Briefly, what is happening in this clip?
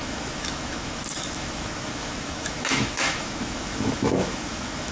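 Light metallic clicks and clinks of a small brass fitting being handled and fitted into a plastic housing.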